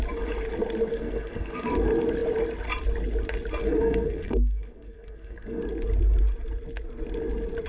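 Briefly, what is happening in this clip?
Muffled water sloshing and surging against a camera in the sea while snorkeling, with a steady low rumble.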